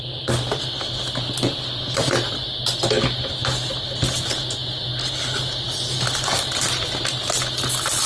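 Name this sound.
cardboard packaging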